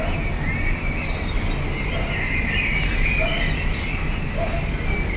(binaural) morning sounds spreading over the city of Funchal. fantastic, liquid sounding bed of bird chirps.